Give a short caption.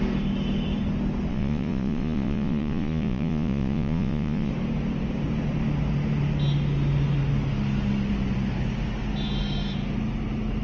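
Car engine running and road noise heard from inside a moving taxi, the engine's pitch slowly rising and falling with speed.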